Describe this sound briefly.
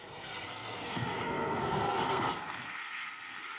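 Twin model jet turbines of a radio-controlled Airworld Me 262 on a low flypast.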